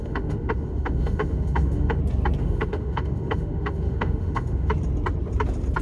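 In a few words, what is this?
turn signal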